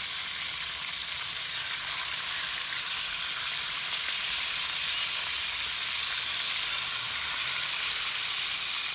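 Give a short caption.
Chicken pieces sizzling as they fry in a pot, stirred now and then with a wooden spoon.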